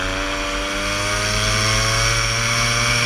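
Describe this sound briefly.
Go-kart engine heard from the driver's seat, running hard with its pitch climbing steadily as the kart gathers speed.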